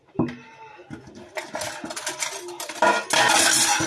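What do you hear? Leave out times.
Dishes being washed by hand: plates and cutlery clinking and knocking against each other.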